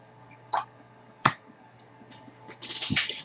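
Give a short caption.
Trading cards being handled on a glass-topped desk.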